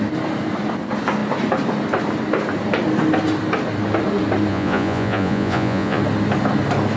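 Scattered light clicks and knocks of utensils and trays from hand-wrapping dumplings, over a steady low hum.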